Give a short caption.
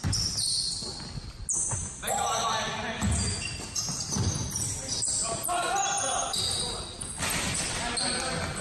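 Basketball pickup game on a hardwood gym floor: the ball thudding as it is dribbled and bounced, with players' indistinct shouts and calls.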